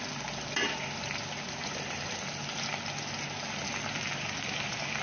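Squid pieces frying in oil in a wok with garlic and onion, sizzling steadily with fine crackles. One sharp knock about half a second in.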